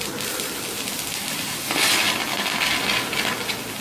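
Wet match heads fizzing and crackling faintly as a drop of sulfuric acid reacts with the chlorate in them. About two seconds in the fizz swells into a brief hiss with a run of small crackles as the heads flare up.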